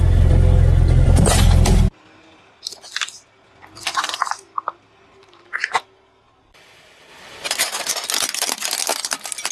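A car tyre crushing a stainless-steel drip coffee filter, the metal giving with a couple of sharp cracks over a steady engine hum. After that, a few short soft pops and squelches as a small squeeze tube bursts under the tyre. From about seven and a half seconds in, a dense run of rapid plastic crunching and cracking as a plastic toy breaks under the tyre.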